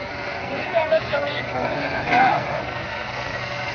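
Tractor engine running steadily while the tractor pushes into a heap of wheat straw with a rear-mounted box.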